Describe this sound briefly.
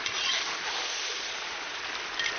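Lamb ribs, liver and onions sizzling steadily in a hot cast-iron kazan while being stirred with a metal spatula.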